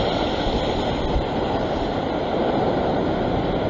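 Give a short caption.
Ocean surf washing over a rocky shore.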